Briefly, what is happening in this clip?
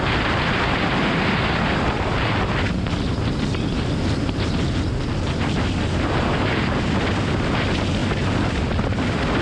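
Outboard motor running at speed on an aluminum bass boat, with water rushing along the hull and heavy wind buffeting the microphone in gusts over a steady low engine hum.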